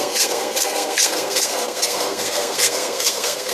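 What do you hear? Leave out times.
The M24 Chaffee's 75 mm gun being elevated by hand through its manual elevation gear, with the turret unpowered.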